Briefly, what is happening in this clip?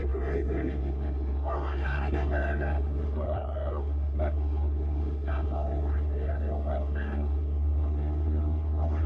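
Small outboard motor driving a Polycraft 300 Tuffy plastic boat at speed through choppy water: a steady low drone throughout, with indistinct voices calling out over it.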